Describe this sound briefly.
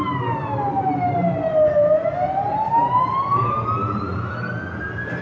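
A siren wailing slowly.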